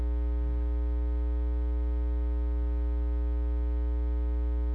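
Steady electrical mains hum with a dense stack of overtones.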